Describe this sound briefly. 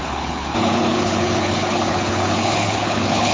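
Heavy diesel engines of a SANY SY205C excavator and a Kato crane truck running under load as the excavator tows the mud-stuck crane truck free.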